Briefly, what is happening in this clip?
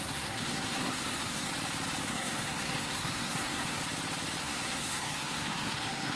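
Band sawmill running steadily, a motor's even hum under the hiss of the blade, sawing a teak log into a slab.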